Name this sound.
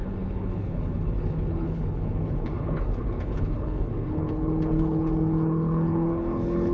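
car engine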